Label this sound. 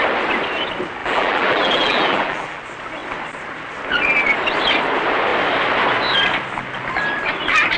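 bird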